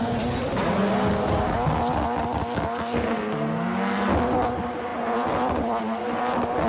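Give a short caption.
Ford Fiesta rally car's engine revving hard while drifting, its pitch climbing and dropping again and again with the throttle and gear changes, with tyre squeal.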